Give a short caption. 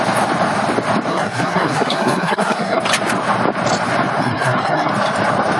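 Steady wind rushing over the microphone, with the road noise of the moving bus and the traffic around it. It is heard from the upper deck of a double-decker bus at speed, loud and unbroken, with a few faint ticks.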